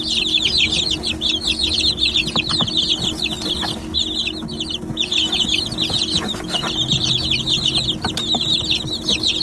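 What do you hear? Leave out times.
A brood of 19-day-old chicks of mixed breeds peeping continuously, many quick high chirps overlapping, over a steady low hum.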